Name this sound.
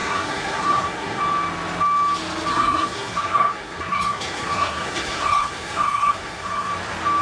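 reversing alarm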